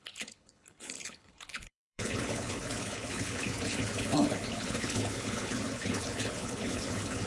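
Water running steadily into a bathtub around a piglet, with one short, loud piglet grunt about halfway through. Before the water starts there are a couple of seconds of light scattered taps and clicks.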